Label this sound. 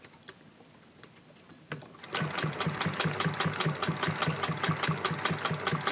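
sewing machine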